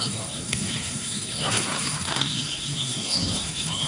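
Outdoor rural ambience with faint scattered bird chirps over a steady background hiss, and a few faint clicks about one and a half seconds in.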